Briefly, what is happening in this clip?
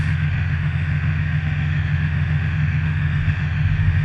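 Engines of bridge erection boats running steadily on the water, a constant low drone with a hiss above it.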